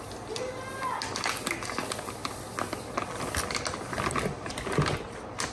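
Plastic bag of powdered casting stone crinkling as it is tipped and shaken out into a plastic bowl of water: a quiet, irregular scatter of light crackles and ticks.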